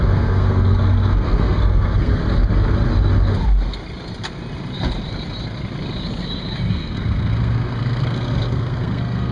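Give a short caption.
Engine of a small high-speed passenger water bus running, heard from inside its covered cabin.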